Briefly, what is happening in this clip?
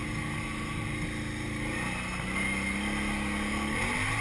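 Can-Am Renegade 800 ATV's V-twin engine running at low revs as the quad moves off slowly.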